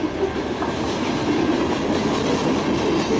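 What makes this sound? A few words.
freight train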